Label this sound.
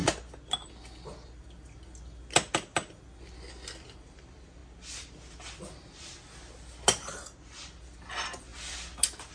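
blender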